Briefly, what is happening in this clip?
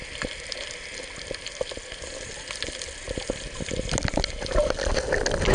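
Underwater sound picked up by a camera held just below the surface: a steady muffled water noise with many scattered sharp clicks.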